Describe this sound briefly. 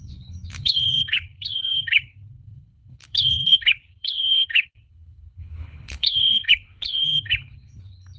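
A caged prenjak singing loud, sharp chirps in quick pairs and triples.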